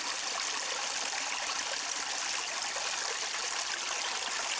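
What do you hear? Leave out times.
Small rocky forest stream babbling and splashing over stones in a steady rush.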